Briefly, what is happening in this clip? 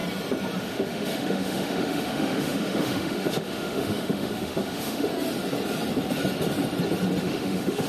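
Passenger train coaches rolling past on the adjacent track at very close range.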